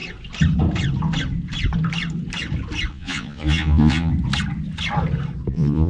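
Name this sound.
fishing reel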